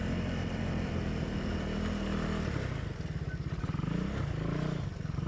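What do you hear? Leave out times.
Honda XR200 dirt bike's single-cylinder four-stroke engine running while being ridden.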